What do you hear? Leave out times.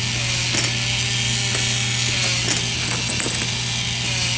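K'nex ball machine running: plastic gears and lift mechanisms clicking and rattling.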